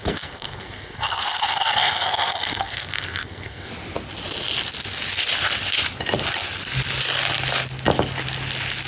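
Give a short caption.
Foam beads and glitter mixed into slime by hand, with irregular sharp clicks, pops and crunches as the slime is pressed and squeezed.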